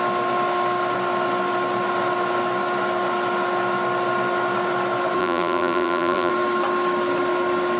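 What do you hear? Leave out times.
A steady hum made of several held tones.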